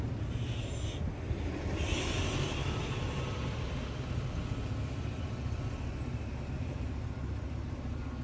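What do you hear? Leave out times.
Road traffic.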